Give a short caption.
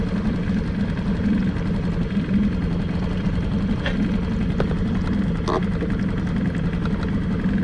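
Small outboard motor on an inflatable fishing boat running steadily at low speed.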